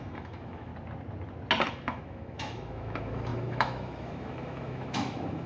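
Engine parts being handled and fitted by hand into an open cast-aluminium motocarro engine crankcase: a few sharp metal clinks and knocks, the loudest cluster about one and a half seconds in, over a steady low hum.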